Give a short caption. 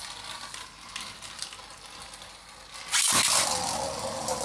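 A Beyblade Burst spinning top whirring faintly on the stadium floor.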